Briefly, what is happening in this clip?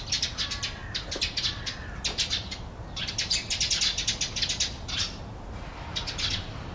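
Eurasian tree sparrows chirping: clusters of quick, high chirps that come again and again with short gaps between them.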